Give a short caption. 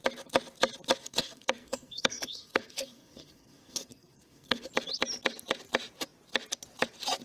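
Kitchen knife slicing tomatoes on a wooden cutting board: quick runs of sharp taps as the blade meets the board, broken by a few longer scraping strokes.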